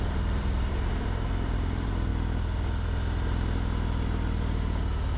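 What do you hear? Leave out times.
Harley-Davidson Road King Special's Milwaukee-Eight V-twin running under way, heard from the rider's seat: a deep, steady engine note that rises and falls in pitch a few times as the bike speeds up and slows on the lane.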